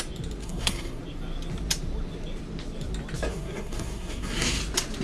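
Typing on a computer keyboard: scattered, irregular key clicks over a low steady hum.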